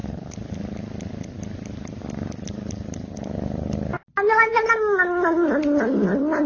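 A cat purring close to the microphone: a steady low rumble. After a brief break about three and a half seconds in, a long wavering high tone takes over.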